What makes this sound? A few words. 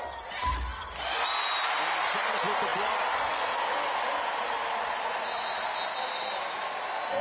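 crowd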